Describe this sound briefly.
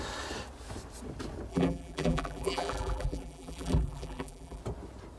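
A pry bar working a skid steer's recirculation air filter out from behind the seat: irregular clicks and knocks as the metal retaining clips pop loose, with scraping of metal on the plastic filter housing between them.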